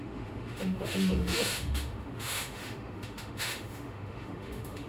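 Handling noise from a Crossmac Haagen 90 folding bike being folded: rubbing and scraping as its parts are moved, in several short bursts.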